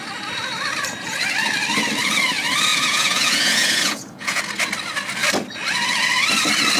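Traxxas Summit RC rock crawler's electric motor and gear drivetrain whining, its pitch rising and falling with the throttle as it crawls over rocks. The whine drops out briefly, then a sharp knock comes about five and a half seconds in.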